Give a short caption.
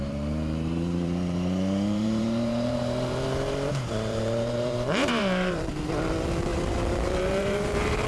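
Yamaha FZ-09's 847 cc inline-three engine accelerating from a low speed.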